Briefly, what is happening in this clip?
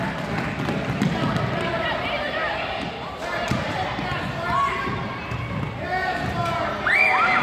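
Basketballs bouncing on a hardwood gym floor amid steady chatter and calls of children and adults, echoing in the gym.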